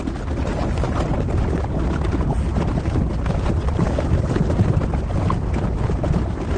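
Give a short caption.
Water splashing, an uneven rush with many small crackles.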